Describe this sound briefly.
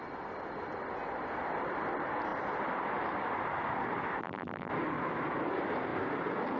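Sukhoi Su-27 fighter's twin jet engines, a loud rushing roar from an aircraft in display flight.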